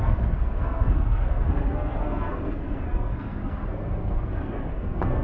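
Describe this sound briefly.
Steady low rumble of wind buffeting the microphone on open water.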